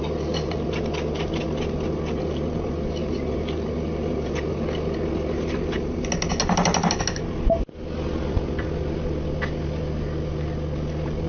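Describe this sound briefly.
Wire whisk stirring thick chocolate cake batter in a glass bowl: scattered clicks of the wires against the glass over a steady background hum.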